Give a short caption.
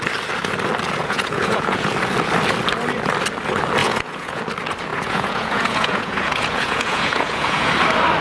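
Ice hockey play on an outdoor rink: skate blades scraping the ice and sticks clacking, under players' indistinct shouts.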